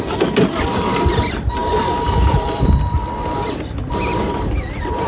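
Electric motor and gear train of an RC scale crawler whining steadily as it crawls over rocks. The whine drops out briefly twice as the throttle eases, and there are a couple of sharp knocks about half a second in as the tyres and chassis bump over stone.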